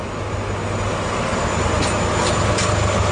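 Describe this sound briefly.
JNR Class DE10 diesel locomotive hauling a train of new 12000 series cars.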